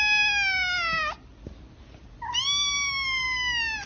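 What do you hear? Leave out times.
Kitten meowing.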